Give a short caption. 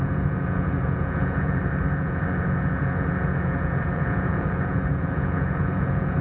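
ICP Bingo ultralight's engine and propeller droning steadily in flight, heard from inside the cockpit.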